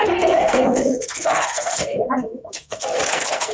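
Sandpaper rubbed by hand over a pipe to scrape off stuck cement: an uneven rasping scrub made of many quick strokes, with a short low hum at the very start.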